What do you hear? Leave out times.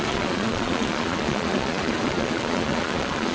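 Mountain stream flowing over rocks: a steady rush of water.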